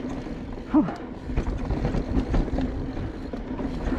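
Polygon Siskiu N9 mountain bike ridden fast down a loose dirt downhill trail: wind rushing over the camera mic, tyres on dirt, and the bike rattling and knocking over bumps. About a second in, a short grunt from the rider.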